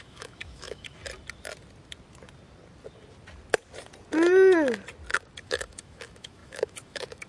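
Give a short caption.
Close-up eating of boiled crab: many small irregular clicks and smacks of shell cracking, chewing and lips.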